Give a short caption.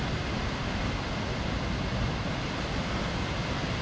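Loud, steady rushing of a waterfall.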